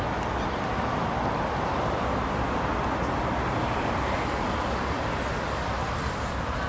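Steady outdoor background rumble and hiss with no change in level; the cormorant itself makes no call.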